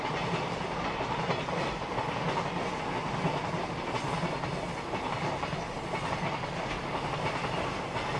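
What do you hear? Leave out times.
JR Freight EH500 electric locomotive hauling a long container freight train past.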